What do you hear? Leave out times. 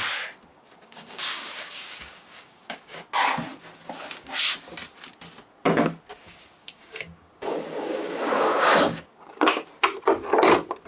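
Cardboard box being handled and opened.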